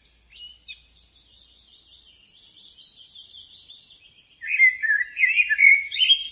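Birds chirping and singing in quick, warbling phrases, growing louder and busier from about four and a half seconds in.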